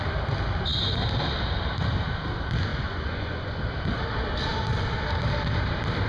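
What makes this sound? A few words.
basketball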